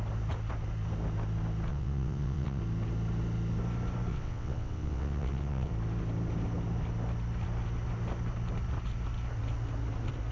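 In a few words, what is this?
motorcycle exhaust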